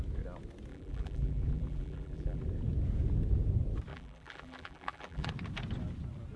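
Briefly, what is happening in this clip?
Wind buffeting the microphone in low, rumbling gusts.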